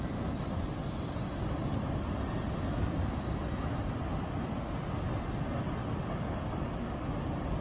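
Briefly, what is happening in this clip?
Steady rushing noise.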